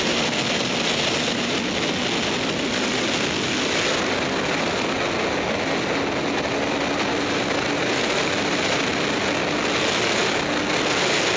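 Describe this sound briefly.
Wind rushing over the microphone of a Honda CBR954RR sportbike at high highway speed, with the 954 cc inline-four engine's note a thin steady tone under it, rising slowly in pitch as the bike gains speed.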